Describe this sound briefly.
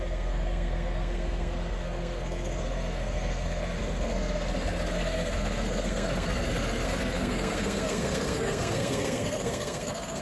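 A standing diesel multiple unit idles with a steady low hum.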